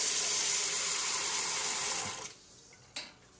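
Kitchen tap running steadily, shut off about two seconds in, followed by a couple of faint knocks.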